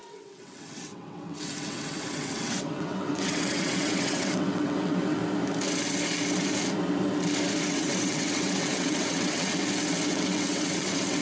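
A small motor running steadily with a rough rasping, abrading noise on top. The rasp cuts out briefly about four times in the first seven seconds and then runs on evenly. The whole sound fades in over the first few seconds.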